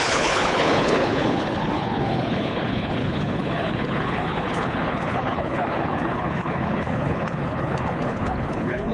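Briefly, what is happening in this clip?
Red Arrows' BAE Hawk T1 jets, nine in formation, passing over.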